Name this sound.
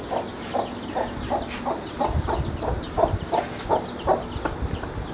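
hen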